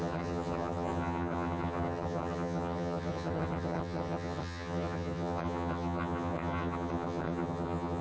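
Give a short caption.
A car driving along a road makes a steady low rumble of road and wind noise, with wind buffeting the microphone.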